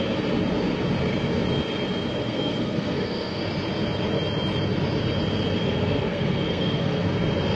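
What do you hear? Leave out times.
Long double-stack container freight train running round a tight curve: a steady low rumble.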